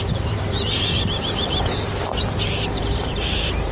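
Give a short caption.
Small songbirds chirping in quick repeated phrases throughout, over a steady low hum.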